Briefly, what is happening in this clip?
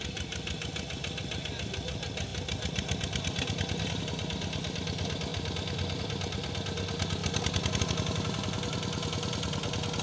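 Two-wheel hand tractor's single-cylinder diesel engine running steadily while it ploughs a wet rice paddy.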